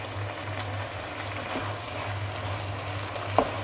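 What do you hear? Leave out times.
Risotto sizzling and simmering in an aluminium pan while a wooden spoon stirs through the rice, with a steady low hum underneath.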